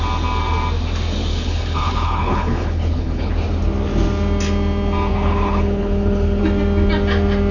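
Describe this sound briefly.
Inside TEC tram 7416: a steady low hum from the tram's equipment.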